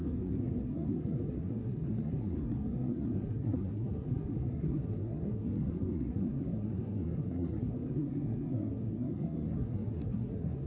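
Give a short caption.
Airliner cabin noise at a window seat: a steady low rumble of the jet engines and rushing air, unchanging.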